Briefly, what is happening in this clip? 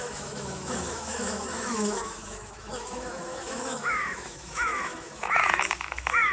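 Honey bees buzzing as they fly in and out of the hive entrance, a faint, wavering hum of several wingbeats at once.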